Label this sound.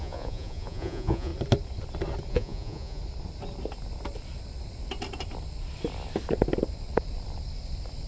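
mess tin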